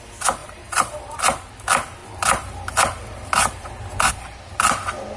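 Chef's knife chopping a red onion on a plastic cutting board: a steady run of sharp knocks as the blade cuts through and strikes the board, about two a second.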